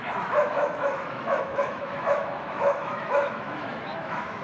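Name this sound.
dog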